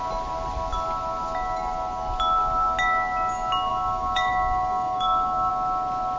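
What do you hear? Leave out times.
Wind chimes ringing: overlapping held metallic tones with short higher strikes at irregular moments.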